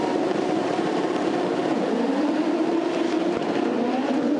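Several autocross buggies racing flat out on a dirt track, their engine notes overlapping. The main engine note drops about two seconds in and then climbs again.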